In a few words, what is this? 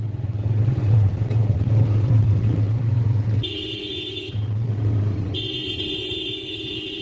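vehicle horn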